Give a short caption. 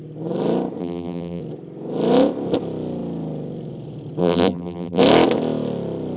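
A Ford Mustang GT's 5.0 Coyote V8 blipped at a standstill through an MBRP Street cat-back exhaust with H-pipe, each short rev dropping back to a steady idle.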